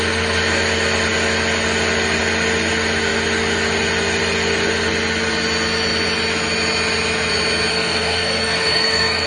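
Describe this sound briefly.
Electric 1/10-scale RC car's brushless motor held at full throttle, spinning the front wheels in place in a smoky burnout.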